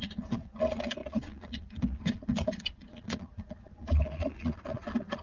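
Small clicks, rustles and scrapes of wire connectors being handled and pushed onto the terminals of a VW Beetle's brake light switch at the master cylinder, with a dull thump about three and a half seconds in.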